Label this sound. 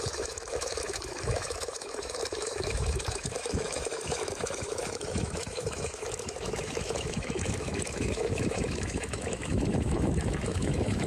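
spring water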